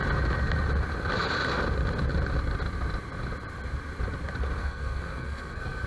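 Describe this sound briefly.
Motorcycle engine running low with wind noise on the mounted camera, easing off and getting steadily quieter as the bike slows toward traffic stopped at a red light.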